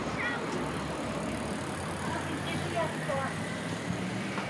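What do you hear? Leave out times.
Town street ambience.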